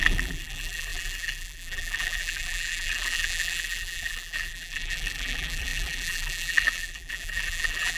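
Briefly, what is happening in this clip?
Alpine skis sliding over groomed snow, a steady hiss with a few louder scrapes on the turns, over low wind rumble on the microphone.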